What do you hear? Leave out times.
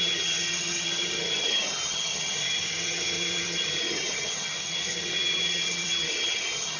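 A BeeWi Storm Bee 3-channel coaxial micro RC helicopter's electric motors and rotors whine steadily near full throttle while it hovers just off the floor. The pitch wavers a little as the throttle is worked.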